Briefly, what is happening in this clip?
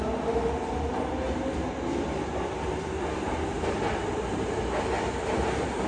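Running noise inside a Yokohama Municipal Subway 3000A car: a steady rumble of the wheels on the rails under the whine of its Mitsubishi GTO-VVVF traction inverter and motors.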